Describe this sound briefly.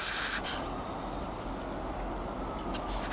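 Steady rain heard from inside a stopped car, a muffled hiss.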